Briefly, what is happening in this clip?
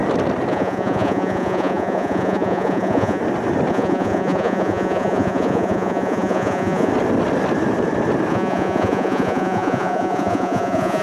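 Tram running on its rails with a steady rumble of wheels on track.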